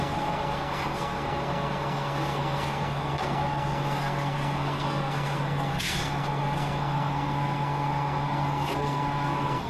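A steady machine hum of kitchen equipment, cutting off shortly before the end, with four sharp knocks and a scrape as a metal bench scraper and knife come down on the wooden board through fresh pici dough.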